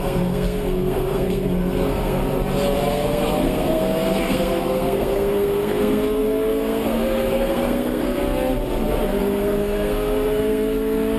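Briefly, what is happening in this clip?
Stock Honda B18C5 1.8-litre DOHC VTEC four-cylinder of a Civic EG race car, heard from inside the stripped cabin under hard acceleration. Its pitch climbs in long rising pulls and drops at each gear change.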